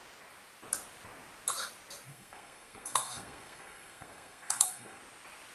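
A handful of faint, sharp clicks at a computer at irregular intervals, a couple of them in quick pairs.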